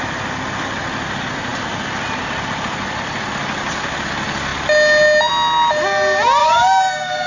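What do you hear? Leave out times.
Fire truck pulling out on its emergency run. Its engine runs steadily, growing louder as the truck comes out and turns.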